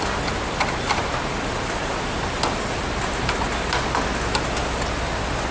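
Small scattered clicks and ticks of a screwdriver working the screw terminals on a fire alarm control panel's circuit board as wires are landed, about eight in all and irregular, the sharpest a pair about three and a half seconds in. A steady hiss runs underneath.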